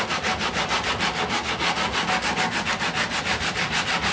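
Sandpaper rubbed by hand along the chamfered face of a wooden table leg, in quick, even back-and-forth strokes, several a second. It is the smoothing stage after the rasp has shaped the chamfer.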